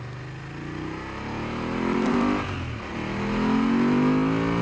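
BMW F750GS's parallel-twin engine accelerating hard from low speed, its pitch rising, dropping briefly about three seconds in at an upshift, then rising again and getting louder.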